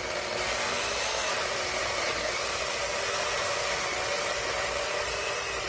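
Greenworks 40-volt cordless electric chainsaw running steadily, its chain cutting into a tree trunk.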